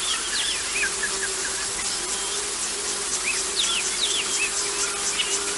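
Evening bush ambience: a steady low insect drone with scattered short high chirps over it, and faint quick ticking high up in the second half.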